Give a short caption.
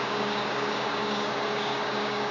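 Crane truck's engine running steadily at raised revs, with a steady whining tone, while its hydraulics lift the boom and the hanging load.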